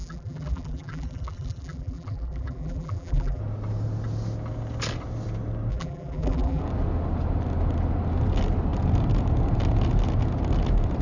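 Range Rover L322's 4.4 TDV8 diesel V8 and tyre noise heard from inside the cabin while driving, a steady low hum that grows louder about halfway through.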